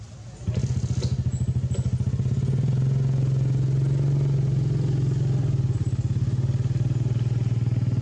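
A small engine comes on about half a second in, loud, and keeps running steadily with a rapid low pulse.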